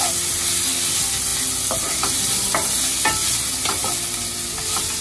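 Sliced onion, capsicum and carrot sizzling steadily in butter in a nonstick kadai as a wooden spatula stirs them, with a few short knocks and scrapes of the spatula against the pan partway through.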